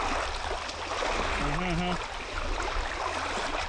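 Steady wash of wind and water on an open shore, with a low wind rumble on the microphone underneath.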